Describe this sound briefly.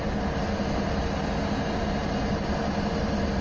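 Budget hot-air rework station blowing steadily on a low airflow setting (air 3, 380 °C) over a phone's CPU chip to melt its solder: a constant airy hiss with a steady low hum from its fan.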